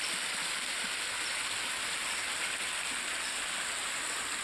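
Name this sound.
creek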